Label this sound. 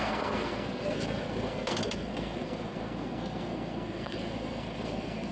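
wind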